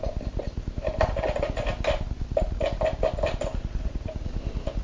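Hands fiddling with a plastic-bodied studio strobe and a tag on its mount: an irregular run of small clicks, taps and rustles, busiest in the middle.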